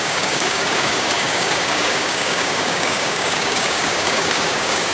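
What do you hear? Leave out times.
Heavy rain pouring down steadily, with a few sharp ticks of single drops.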